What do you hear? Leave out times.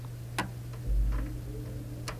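Scattered small metallic clicks and ticks at irregular intervals as screws are started into a case fan's mounting holes and touch the fan frame and case, over a steady low hum.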